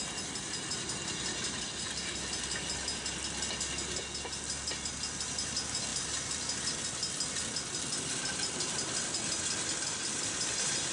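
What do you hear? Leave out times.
Railway speeders, small track motorcars including a Fairmont, running their small engines with a steady fast putting as they roll past one after another.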